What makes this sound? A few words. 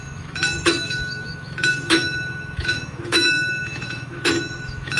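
crossing bell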